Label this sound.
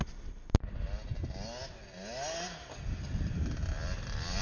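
dirt bike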